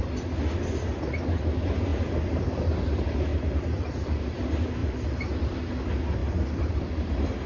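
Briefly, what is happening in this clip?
Covered hopper cars of a freight train rolling over a railway girder bridge: a steady low rumble of wheels on rail and bridge deck, with faint high wheel squeals now and then.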